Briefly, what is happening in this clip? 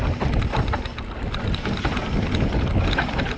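Wind buffeting an action camera's microphone, mixed with the continuous clatter of a mountain bike riding fast downhill over a rough dirt and rock trail. The noise stays loud throughout, made up of many small knocks from the bike and trail.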